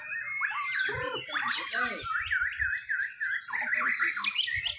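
White-rumped shamas (murai batu) singing in competition: a fast, varied run of whistled notes. About halfway through comes a string of repeated swooping notes, then a quick rattling series.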